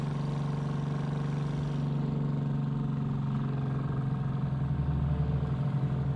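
Small motorboat engine running steadily at speed, with water rushing and spraying along the hull.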